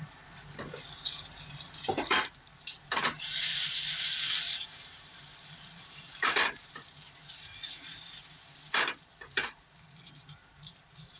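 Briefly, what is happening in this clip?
Frying pan sizzling as nori-wrapped chicken-mince rolls fry, with several sharp knocks of the lid and pan being handled.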